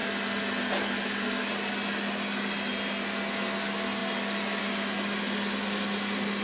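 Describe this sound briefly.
MOVA Z500 robot vacuum running.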